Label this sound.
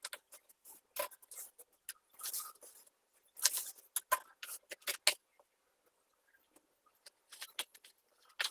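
coriander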